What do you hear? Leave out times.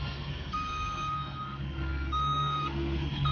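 Diesel engine of a loaded dump truck running at low speed.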